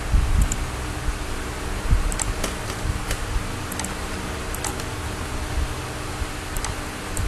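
Scattered sharp clicks from a computer mouse and keyboard, about ten spread irregularly over several seconds, over a low steady hum.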